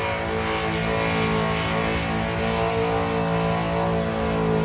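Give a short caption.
Car engine held at steady high revs.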